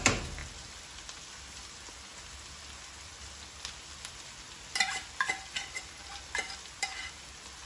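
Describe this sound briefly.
A metal spoon and a tin can of liver spread knock together as the spread is emptied into a frying pan.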